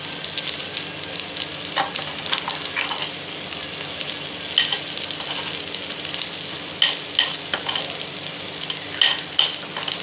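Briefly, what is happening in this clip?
Kuzhi paniyaram batter frying in oil in the wells of a paniyaram pan, sizzling steadily.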